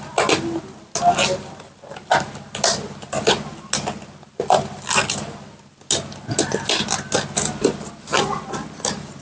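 Irregular crinkling and sharp clicking of disposable gloves being handled and pulled on, about two or three crackles a second, with a faint steady low hum underneath.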